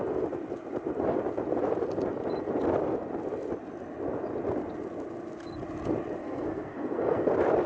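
Jet engines of a McDonnell Douglas MD-11F freighter running, heard as a rough, steady noise that eases in the middle and rises again near the end.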